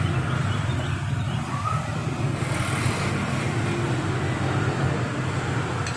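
Steady low hum of a running motor-vehicle engine, with a brief metallic clink near the end.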